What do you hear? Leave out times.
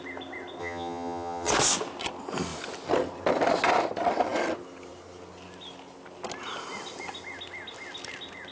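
Pneumatic nail gun firing into the wooden parts of beehive frames.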